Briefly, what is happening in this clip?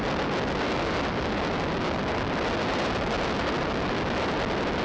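Loud, steady wind rush on the microphone of a camera travelling along a road, with the running noise of the vehicle underneath.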